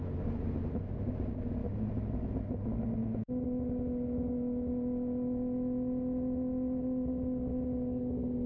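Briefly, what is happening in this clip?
Onboard sound of a Yamaha FZ-09's three-cylinder engine at steady cruising revs under wind rush on the helmet microphone.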